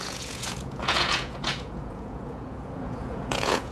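Tarot deck being shuffled by hand: four short rustling bursts of cards sliding against each other, the last one near the end, with a quieter pause in the middle.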